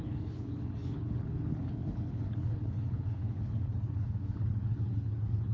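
Outboard motor running hard, a steady low drone that grows slightly louder towards the end.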